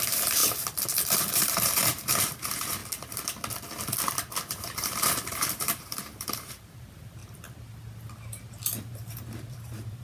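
A chip bag crinkling as it is opened and handled, a dense run of crackles that stops about six and a half seconds in. After that there are only a few faint clicks over a low hum.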